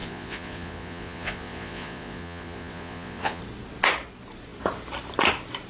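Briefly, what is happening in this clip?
Small clicks and taps of vintage powder compacts being handled: metal-framed cases clicking shut and knocking together as they are set down.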